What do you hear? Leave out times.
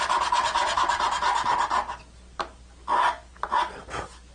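A hand file rasping on the side of a wooden finger-joint pin to take it down a hair so the box joint will fit.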